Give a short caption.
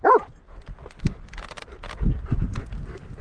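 German Shepherd dog barking close by.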